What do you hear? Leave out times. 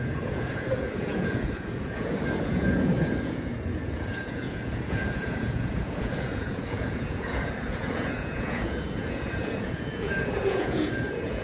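Freight train's container wagons rolling past at speed, a continuous rumble and clatter of steel wheels on the rails, with a high steady tone running through it.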